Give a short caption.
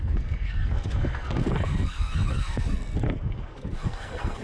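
Wind buffeting the microphone on a fishing kayak at sea.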